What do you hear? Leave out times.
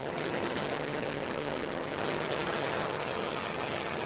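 A grid of 1000cc four-stroke MotoGP bike engines revving hard at the race start.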